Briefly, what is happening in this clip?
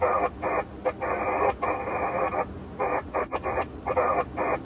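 Opening of a dark ambient space track.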